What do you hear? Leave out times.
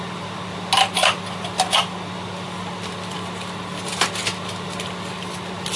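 A wooden spoon stirring liquid in an enamelled Dutch oven, knocking sharply against the pot now and then.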